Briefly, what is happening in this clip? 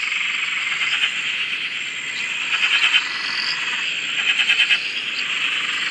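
Frog chorus.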